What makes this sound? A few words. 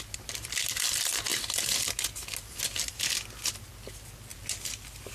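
foil wrapper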